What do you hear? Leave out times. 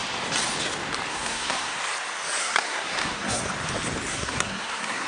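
Ice hockey play on a rink: skate blades scraping and carving the ice in a steady noisy rush, with scattered sharp clacks of sticks and puck.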